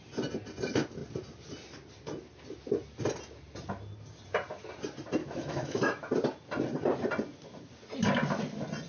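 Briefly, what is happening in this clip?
Hollow fired-clay bricks clinking and knocking against each other as they are picked from a stack and set down edge to edge into a floor, in irregular clusters of sharp knocks.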